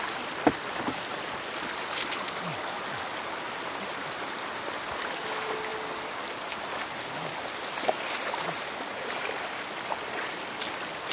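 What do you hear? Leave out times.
Shallow floodwater running steadily over a road, with splashing from wading boots and scattered small knocks.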